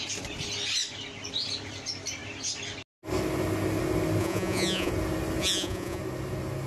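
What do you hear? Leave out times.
Indian ringneck parakeets squawking and chattering with rapid, repeated sharp calls. After a brief break, a ringneck gives short bursts of sharp calls a few times over a steady hum.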